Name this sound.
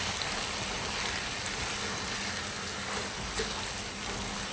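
frying food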